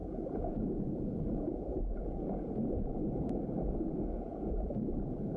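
Muffled underwater noise as heard through a camera's underwater housing: a steady low rumble and gurgle that swells and eases a little and cuts off suddenly near the end.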